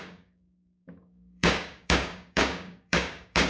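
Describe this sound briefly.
Ball-peen hammer striking a large steel socket used as a driver, tapping a new grease seal into a wheel hub until it seats flush.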